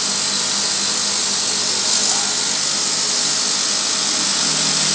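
CO2 laser cutter running with a steady whirring hiss as its gantry drives the head across the bed during a test run to check the Y-axis travel.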